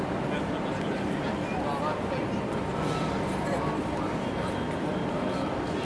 St Vincent de Paul, Paris, France - Inside Gare Du Nord, Paris.
Gare Du Nord, Paris.
Zoom H4N
5 August 2016